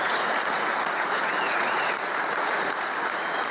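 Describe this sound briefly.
Large audience clapping steadily in sustained applause.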